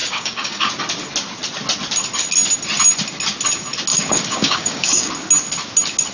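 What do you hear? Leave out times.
Pomeranian breathing hard and whimpering faintly while humping a plush toy in a fabric dog bed, with quick rustling and scratching of the toy and bed.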